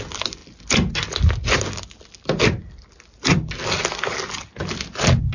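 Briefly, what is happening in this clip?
A large lump of glossy slime with foam beads mixed in, squeezed, pressed and pulled by hand, giving irregular crackling pops and squishes as air pockets in it burst.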